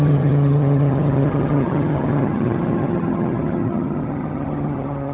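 Federal Signal Thunderbolt 1000AT rotating outdoor warning siren winding down at the end of its Full Alert signal, its tone sliding slowly lower and fading. A low hum underneath drops out about one and a half seconds in.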